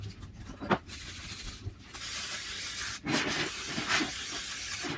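Aerosol cooking spray hissing as it greases a metal baking pan: one spray of about a second, a brief break, then a longer spray of about two seconds, after a light knock about a second in.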